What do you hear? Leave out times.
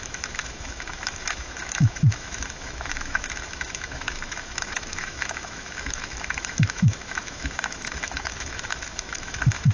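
Underwater ambience heard through a camera housing.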